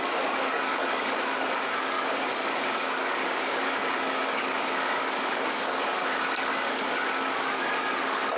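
Steady mechanical hum, like an engine or motor running, with a few faint clicks about two-thirds of the way through.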